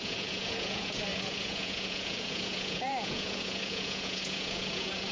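Busy outdoor curbside ambience: crowd chatter over a steady low hum of idling vehicle engines, with one short loud voice call about three seconds in.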